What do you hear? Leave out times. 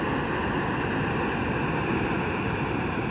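Water rushing down a concrete dam spillway and churning into the channel at its foot: a steady, even rush of falling water.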